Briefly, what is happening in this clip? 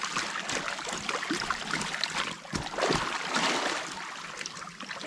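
Water trickling and splashing as a beaver pond drains through a breach in the dam.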